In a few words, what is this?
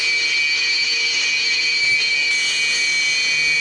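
jet engine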